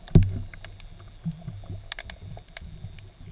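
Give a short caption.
Underwater sound on a scuba dive.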